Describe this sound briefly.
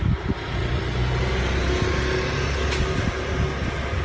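Street traffic.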